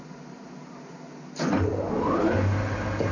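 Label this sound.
lathe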